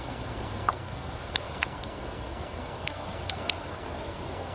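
A few small, sharp clicks from a Contax G1 35 mm film camera being handled as its back is opened and a roll of film is loaded, over a steady background hiss.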